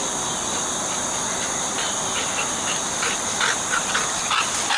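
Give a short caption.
Steady high-pitched chorus of crickets.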